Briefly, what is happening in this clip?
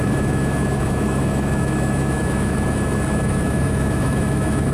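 Helicopter engine and rotor running, heard from inside the cabin.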